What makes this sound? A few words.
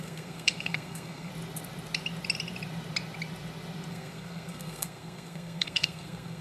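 budgerigar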